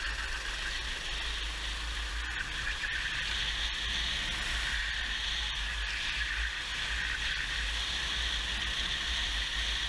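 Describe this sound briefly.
Racing kart engine running hard, heard from the kart's own onboard camera with heavy wind buffeting on the microphone.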